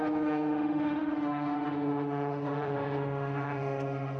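Piston engines of two aerobatic propeller planes flying past in formation, a steady drone whose pitch slowly falls as they pull away.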